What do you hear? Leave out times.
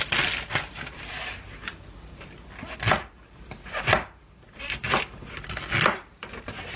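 Kitchen food-prep handling sounds.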